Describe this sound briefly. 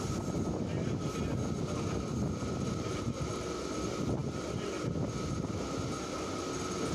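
Mumbai suburban local electric train running along the track, heard from inside the coach: a steady loud rumble of wheels on rail with a thin, constant high tone over it.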